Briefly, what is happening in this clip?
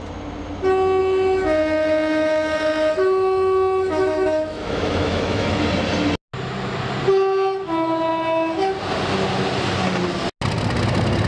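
Train horns in several separate clips cut together abruptly, each a two-tone sequence of alternating high and low notes.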